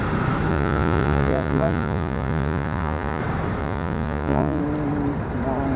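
A motorcycle engine running steadily amid road traffic noise while riding through traffic. An indistinct voice comes through briefly about one and a half seconds in and again near the end.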